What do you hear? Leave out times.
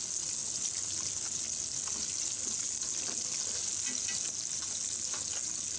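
Black sea bream trimmings deep-frying in oil in a frying pan: a steady, even sizzle.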